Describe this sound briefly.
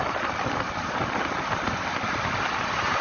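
Steady engine and road noise of a moving vehicle, even throughout with no sudden events.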